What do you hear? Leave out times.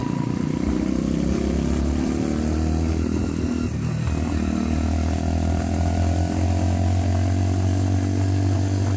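Mutt Akita 125 motorcycle riding along, heard from the saddle: the 125 cc single-cylinder engine through a slash-cut exhaust repacked with glass fibre packing, which the owner thinks made it louder.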